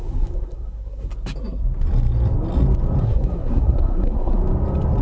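2016 Jeep Cherokee's 3.2-litre V6 engine revving under load while its tyres spin in deep snow trying to climb a slick hill. The engine note dips about a second in and rises again about two seconds in.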